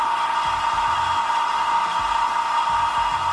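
Vacuum pump running steadily with a constant whine, pumping the air out of a vacuum chamber as it nears −0.8 to −0.9 atmospheres of vacuum.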